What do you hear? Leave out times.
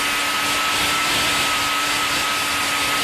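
Angle grinder with a flap disc grinding the steel exhaust silencer of a Keeway RKS motorcycle.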